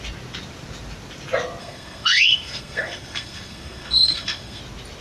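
Pet canary calling: one loud rising, sweeping call about two seconds in, then a short high steady chirp a couple of seconds later.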